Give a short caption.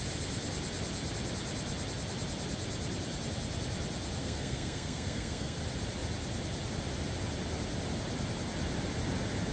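Ocean surf washing steadily against a rocky shore, an even low rush with no breaks.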